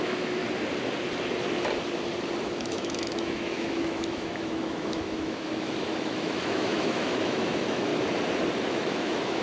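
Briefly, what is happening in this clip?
Steady wash of ocean surf on a rocky shoreline.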